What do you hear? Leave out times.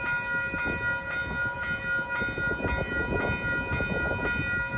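Railroad grade-crossing warning bell ringing steadily, over a low, uneven rumble.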